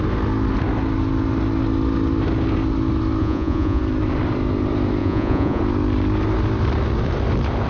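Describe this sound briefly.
450 cc dirt bike's single-cylinder four-stroke engine running under way on the road, heard from on board. Its pitch rises and drops several times with throttle and gear changes.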